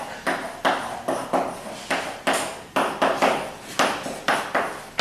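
Blackboard eraser being wiped across a chalkboard in quick repeated strokes, about two a second, each starting sharply and fading.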